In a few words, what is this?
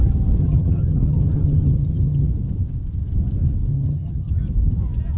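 wind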